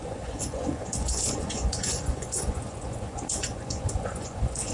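Close-up sounds of a person eating by hand: quiet chewing with scattered short smacks and clicks from mouth and fingers.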